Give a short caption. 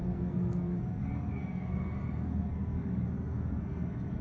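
Steady low mechanical hum and rumble with several steady tones.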